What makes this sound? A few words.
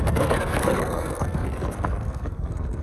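wind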